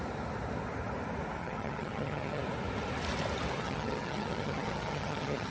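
Ocean surf breaking and washing up a flat sandy beach: a continuous rushing wash, with the hiss growing brighter as a wave breaks about three seconds in.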